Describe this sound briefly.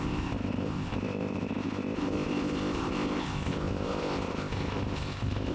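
Yamaha YZ250FX dirt bike's single-cylinder four-stroke engine, heard from the rider's seat, revving up and down again and again as the throttle is worked on a trail.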